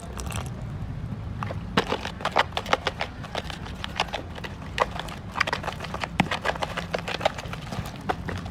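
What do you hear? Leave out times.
Metal spoon clicking and scraping against a plastic bowl as egg yolks are stirred into flour, in quick irregular taps.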